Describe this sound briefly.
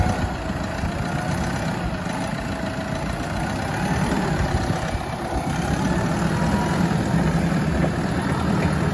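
Cat DP40N1 forklift's diesel engine running as the forklift drives and manoeuvres, its speed rising and falling.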